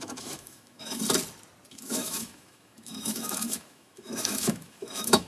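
Drawknife strokes peeling bark off a log. First comes a longer chattering stroke, then five rasping, scraping pulls about a second apart.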